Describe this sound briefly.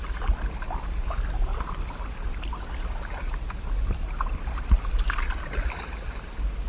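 Kayak paddle strokes in calm water.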